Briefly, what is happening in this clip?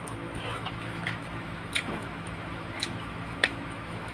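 Eating sounds at close range: scattered wet clicks and smacks from chewing and from bare fingers mixing rice and chicken on a plate, over a steady low hum.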